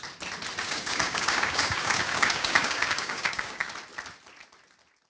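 Audience applauding: the clapping swells within the first second, holds, and fades away near the end.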